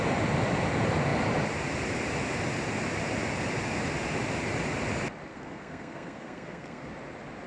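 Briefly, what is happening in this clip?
Fast rocky mountain stream rushing over boulders in white-water rapids, a steady loud rush of water.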